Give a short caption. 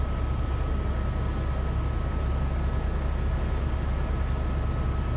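Helicopter cabin noise in steady cruise flight: a loud, even low drone from the rotor and engine with a thin steady whine above it.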